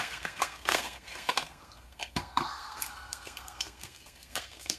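A slime kit's cardboard box being opened and its packaging handled: irregular crinkling and tearing rustles with small clicks as the slime tub is pulled out.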